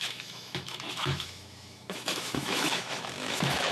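Grocery packaging being handled: a few sharp knocks, the loudest about a second in, as items are set down, then rustling of cardboard and wrapping as a cereal carton is lifted out.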